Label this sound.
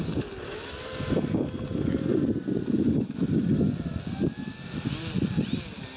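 RC plane motor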